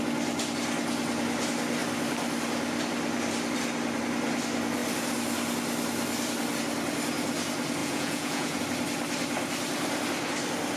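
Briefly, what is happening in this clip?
Factory machinery running steadily: an unbroken mechanical hum over a wide noise, with a few sharp knocks.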